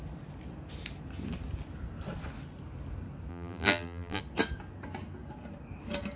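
Hands handling a camping wok set: a few short, sharp clicks and knocks, the loudest three close together a little past the middle. A low steady hum runs underneath.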